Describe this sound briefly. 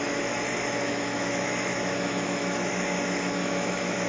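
DC TIG welding arc on thin-wall stainless steel tubing from a Miller Dynasty 400 at about 45 amps: a steady hiss, with the pipe positioner's motor humming as it turns the tube.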